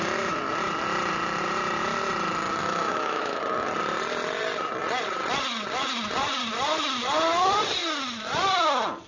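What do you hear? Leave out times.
Nitro engine of an RC buggy running at a steady high idle during carburetor tuning.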